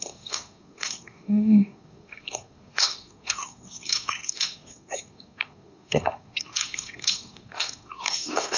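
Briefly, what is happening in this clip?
Close-up eating sounds: a person chewing mouthfuls of steamed rice and grilled stingray.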